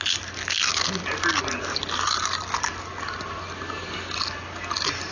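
A person biting and chewing a crunchy snack close to the microphone: sharp crunches, the loudest about half a second in, then quieter crunching in bursts.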